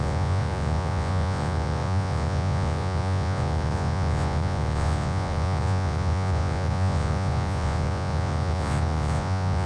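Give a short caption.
2016 Bard 4-ton wall-hung heat pump running steadily in heat mode: an even rush of fan air over a steady low hum.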